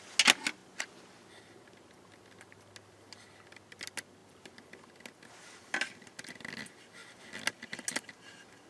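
Scattered sharp clicks and light metallic clinks, like small metal parts being handled, loudest about half a second in and again in a cluster from about five and a half to eight seconds in.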